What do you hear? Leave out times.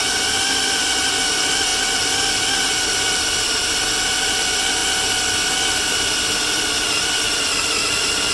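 Porter-Cable 20V cordless drill running under load as a somewhat dull bit cuts into 1/4-inch mild steel. The motor spins up quickly.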